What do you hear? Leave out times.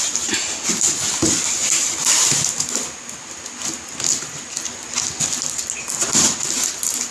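Kitchen knife cutting and scraping through plastic stretch wrap and cardboard on a box: irregular scratching and crinkling.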